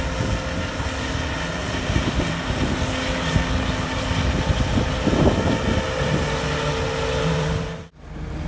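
Engine of a Hydratrek tracked amphibious vehicle running steadily as it drives, with a steady engine note. The sound cuts out sharply about seven and a half seconds in and then picks up again.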